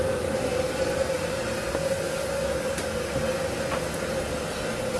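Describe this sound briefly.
Steady drone of commercial kitchen equipment: a held mid-pitched hum over a low rumble, with a few faint clicks.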